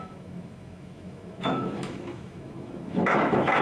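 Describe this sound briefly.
Plastic foosball table rods and players knocking and rattling as a cat walks across the table and paws at them.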